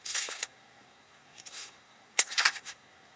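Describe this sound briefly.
Hand snips notching the corners of a galvanized sheet-metal blank: about fifteen short, sharp snips and clicks at uneven intervals.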